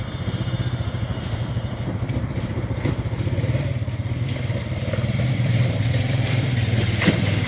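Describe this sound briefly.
A small engine running steadily with a fast, even low throb, slowly growing louder.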